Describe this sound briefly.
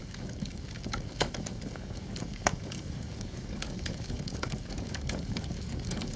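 Wood logs burning in a fireplace grate.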